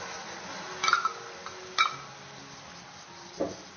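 Vegetables frying in oil in an aluminium wok, with a steady sizzle. Soy-soaked ginger, garlic and chilli are tipped in from a metal bowl, and metal strikes the wok with two sharp ringing clinks, about one and two seconds in, then a softer knock near the end.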